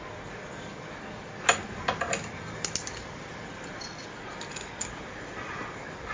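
A handful of sharp clicks and taps from small hard objects being handled, the loudest cluster about two and a half seconds in; near the end a cat starts to meow.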